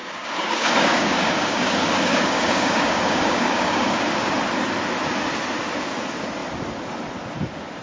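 Storm surf on a stony beach: a wave breaks about half a second in and its rushing wash slowly fades. Near the end, wind gusts hit the microphone in a few low thumps.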